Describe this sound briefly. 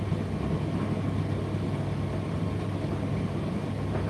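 Indesit IDC8T3 8 kg condenser tumble dryer running mid-cycle with a steady low hum and a few faint clicks.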